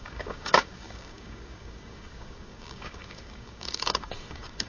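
Small clicks and rustles of hands handling a bundle of thin automotive wires, with a short crunch of side cutters biting into a thin wire about four seconds in.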